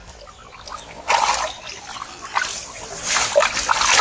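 Live fish thrashing in shallow water on a plastic tarp, splashing and slapping in irregular bursts that come faster and louder toward the end.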